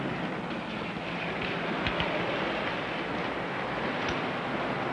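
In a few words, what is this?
motorcycle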